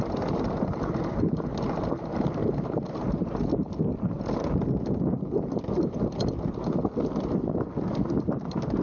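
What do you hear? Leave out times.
Suspended electric mountain bike rolling down a rocky trail: tyres grinding over rock with frequent sharp clacks and rattles as it hits stones. Wind buffets the microphone throughout.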